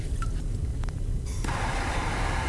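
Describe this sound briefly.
Water dripping and splashing as a wet towel is squeezed and wrung out over a bucket of water.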